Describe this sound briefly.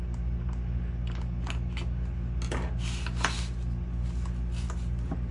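A small screwdriver scraping and ticking against packed casting sand and the steel frame of a sand-casting flask, in scattered short scrapes and clicks.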